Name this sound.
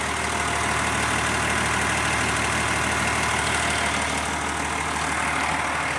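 tractor engine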